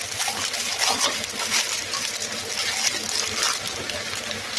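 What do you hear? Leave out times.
Frozen butternut squash cubes poured from a plastic bag into a pot of hot sautéing vegetables: a steady crackly hiss with many small clicks.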